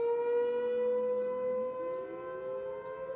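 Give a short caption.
Outdoor warning sirens during a test.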